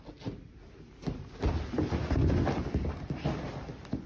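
A tackle onto padded training mats: a few light steps, then thuds and scuffling as two bodies go down and grapple on the vinyl-covered mats, loudest a little over two seconds in.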